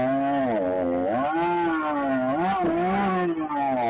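Husqvarna 562 XP two-stroke chainsaw running flat out while cutting through a log, very loud, its pitch dipping and rising as the chain loads up in the wood.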